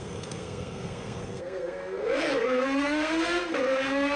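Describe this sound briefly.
Suzuki GSX-R400R four-cylinder 400cc engine heard through video playback.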